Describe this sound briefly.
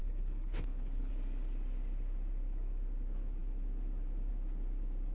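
Garbage truck's diesel engine, heard from inside the cab.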